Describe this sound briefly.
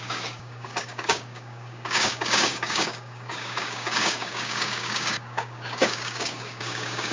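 Industrial sewing machine stitching a leather boot upper in short runs.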